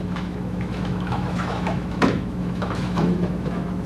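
Scattered light clicks and knocks of things being handled on a table, with one sharper knock about two seconds in, over a steady low room hum.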